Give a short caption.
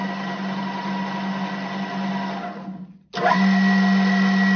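Wisent DCG-25 geared-head drill press switched on with a click; its three-phase motor and gearbox run up to a steady hum with gear whine. The sound cuts out briefly and starts again louder on the other motor speed.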